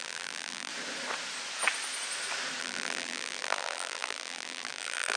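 A few faint footsteps on a dirt track over a steady hiss of outdoor background noise.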